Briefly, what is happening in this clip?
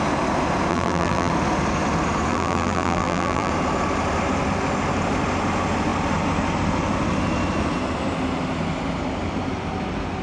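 Class 47 diesel locomotive's engine running as it moves slowly past hauling a rake of coaches: a steady loud drone of engine and rolling stock.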